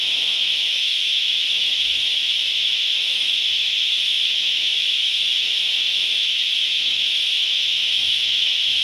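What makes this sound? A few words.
insects, birds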